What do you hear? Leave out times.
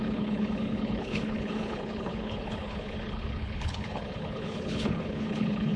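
Boat motor idling steadily with a low hum.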